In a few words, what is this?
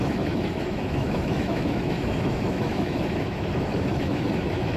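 freight train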